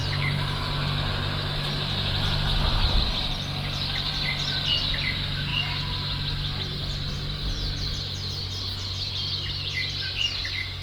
綠屋民宿, 桃米里Puli Township - Birdsong
Birdsong, Chicken sounds, Early morning, at the Hostel